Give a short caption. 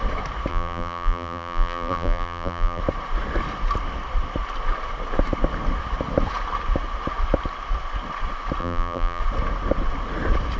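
Wading through a shallow, muddy river: water splashing and sloshing in many short irregular strokes over the steady rush of the stream, with wind buffeting the microphone.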